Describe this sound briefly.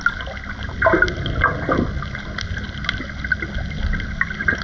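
Underwater sound picked up by a submerged GoPro Hero 10: a muffled wash of moving water with many scattered clicks and crackles throughout.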